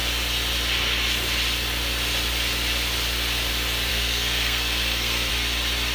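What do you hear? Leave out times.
Pressure-pot sandblaster nozzle blasting a motorcycle rim inside a blast cabinet: a loud, steady hiss of air and grit striking the metal, over a deep steady hum.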